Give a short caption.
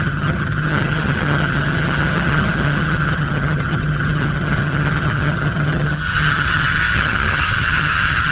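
Freefall wind rushing over the camera's microphone during a head-down skydive: a steady loud rush with a constant whistling tone through it.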